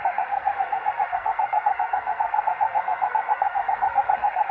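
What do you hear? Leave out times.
Steady mid-pitched carrier tone from a microwave amateur radio receiver's speaker, with a rapid rough flutter: the 'auroral' sound of a signal arriving by rain scatter off a cloud, heard while the dish is being peaked on it. A few faint knocks from handling the dish.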